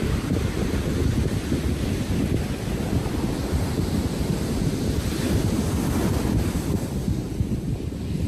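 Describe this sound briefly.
Ocean surf breaking and washing up the beach, with wind buffeting the microphone.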